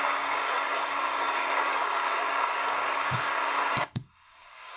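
Static hiss from a portable AM radio's speaker, tuned to a medium-wave frequency with no station to be heard, with a steady low tone under it. About four seconds in, the tuning button clicks twice, the sound cuts out briefly as the radio steps to the next frequency, and a fainter hiss fades back in.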